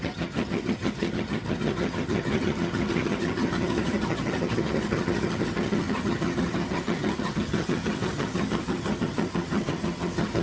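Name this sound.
steam locomotive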